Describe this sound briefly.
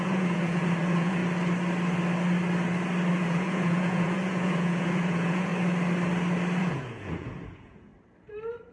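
Countertop blender running steadily, blending a thin sauce.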